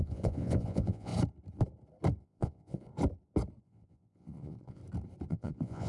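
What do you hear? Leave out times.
Close scraping and rubbing right on a phone's microphone as the covered phone is handled or moved, in long stretches with short pauses.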